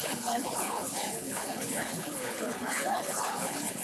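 Indistinct chatter of several people talking at once in a large indoor hall.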